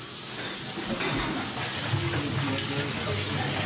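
Water running steadily from a faucet into a stainless-steel sink.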